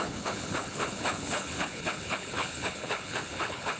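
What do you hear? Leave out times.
Steam locomotive No. 7828 Norton Manor, a GWR Manor class 4-6-0, pulling away with its train.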